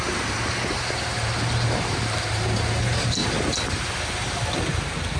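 A car engine running with a steady low rumble, with two short high clicks a little past halfway.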